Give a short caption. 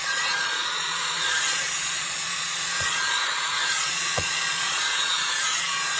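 Miniature battery-powered leaf blower running steadily, a constant airy hiss with a faint motor hum that comes and goes, blowing wet acrylic paint outward into flower petals.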